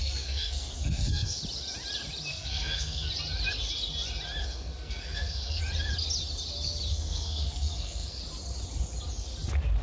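Many small birds chirping and twittering at once in a dense chorus, over a low rumble. Near the end, clicks and rustling join in.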